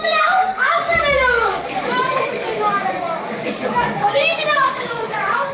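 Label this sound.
children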